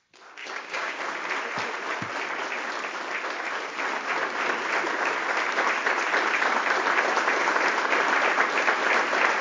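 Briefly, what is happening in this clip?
Audience applauding.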